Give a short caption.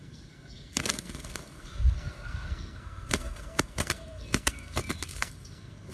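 Spotted doves on the ground: a decoy dove and a wild dove in a cooing contest. Soft, repeated bowing coos run through much of it.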